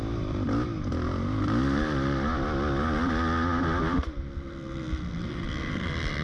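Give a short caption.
A racing ATV's engine run hard on a muddy trail, its pitch climbing and falling again and again with throttle and gear changes.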